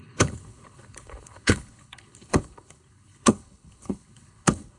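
Repeated blows of a tool cutting into a rotted log to dig out the rot: six sharp wooden strikes, one every second or so.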